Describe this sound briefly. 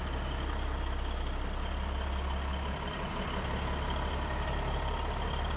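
1989 Peterbilt 379 truck tractor's diesel engine idling steadily with a deep, even rumble.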